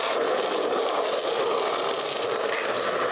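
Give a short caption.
Skateboard wheels rolling over rough asphalt with a steady rumble, broken by a few sharp clacks of the board striking the ground.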